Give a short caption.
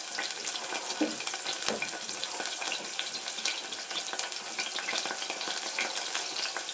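Chopped garlic sizzling in hot oil in a stainless steel saucepan, a steady fine crackle.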